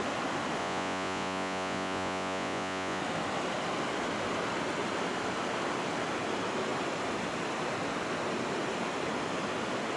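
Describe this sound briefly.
Steady rush of flowing water in a mountain river, an even hiss with no breaks.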